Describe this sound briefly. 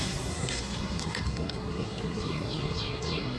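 Spinning rod cast and retrieve.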